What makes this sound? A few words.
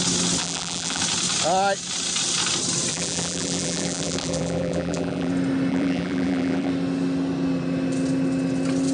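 excavator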